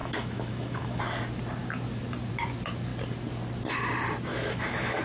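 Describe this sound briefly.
A person huffing breath in and out through the mouth around an ice cube held in it, to cope with the cold.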